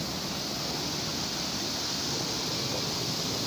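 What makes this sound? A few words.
floodwater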